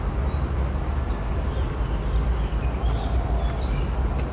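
Outdoor garden ambience: a steady low rumble with a few faint, high chirps scattered through it.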